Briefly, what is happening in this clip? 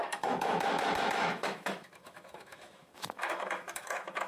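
Drill running steadily as it bores a bolt hole up through a wrought-iron brace into the wooden body frame.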